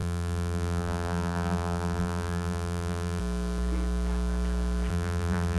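Steady electrical mains hum in the recording's audio feed, with a faint, indistinct noise from about one to two and a half seconds in.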